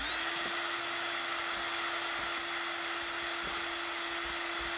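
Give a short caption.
Power drill spinning a pair of chopsticks in its chuck to whip a thick instant-coffee and honey mixture in a glass bowl. The motor runs steadily, its pitch dipping and stepping lower a few times as the speed and load change.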